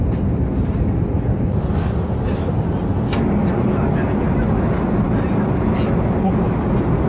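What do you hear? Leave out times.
Steady airliner cabin noise inside an Airbus A350, a low even rumble, with a few light clicks.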